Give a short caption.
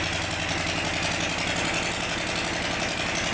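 Engine of a water-well boring rig running steadily, powering the hydraulic drill as it bores the well.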